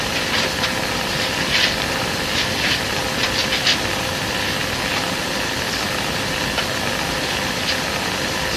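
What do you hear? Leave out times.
Steady background hiss and hum of an old sermon recording, with a few faint scattered clicks and rustles.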